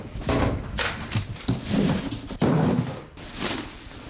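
Cardboard carton scraping and plastic wrap rustling as a boxed propane torpedo heater is pulled out, with a sharp knock about two and a half seconds in.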